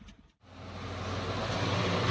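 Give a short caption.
Diesel dump truck engine running, heard from inside the cab, with small rattles and knocks.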